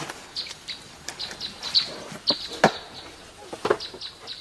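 Wooden planks of a pig pen knocking and clattering as they are handled and fitted, a scatter of sharp knocks, the loudest about two and a half seconds in. Short, high bird chirps repeat throughout.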